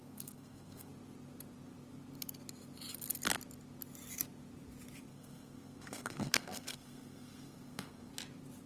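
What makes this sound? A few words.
lock pins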